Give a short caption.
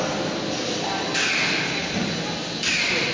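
Indistinct voices echoing in a large indoor hall, with about a dozen short, loud bursts scattered through, some high-pitched.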